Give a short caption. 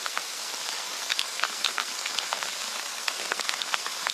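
Heavy rain pouring onto a lake's surface: a steady hiss thick with the ticks of individual drops striking close by.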